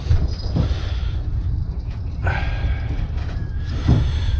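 Small rod bell on an ice-fishing dead-stick rod jingling lightly as it is handled and clipped onto the line, in short bits about halfway through and near the end, over a steady low rumble.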